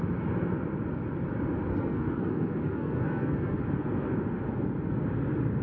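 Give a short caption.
Boeing 767-300ER's twin turbofan engines spooling up for takeoff.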